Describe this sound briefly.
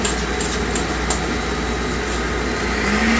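Stand mixer running, its beater whipping cooked cauliflower into a mash in a steel bowl.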